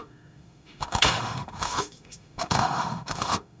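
Fork tines punching through aluminium foil stretched over a bowl: a run of sharp, crinkly pops, several in a row about every half second, starting about a second in.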